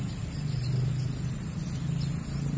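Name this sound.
engine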